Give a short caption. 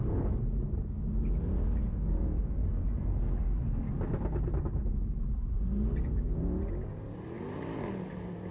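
Mercedes-Benz C63 AMG's 6.2-litre V8 on a hard autocross run, revving up and dropping back again and again as it accelerates between tight corners and brakes into them.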